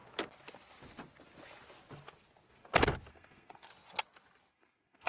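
Suzuki Swift's car door clicking open and rustling as someone climbs in, then the door shutting with a solid thud about two and a half seconds in. Two short sharp clicks follow, seat belts latching.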